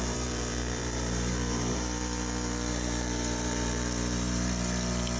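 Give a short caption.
De'Longhi Stilosa espresso machine's 15-bar vibratory pump running with a steady hum while espresso pours into the cup.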